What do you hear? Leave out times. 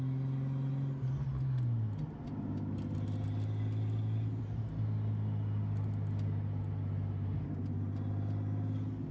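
Nissan 240SX's swapped RB25DET turbocharged straight-six, heard loud from inside the cabin while driving.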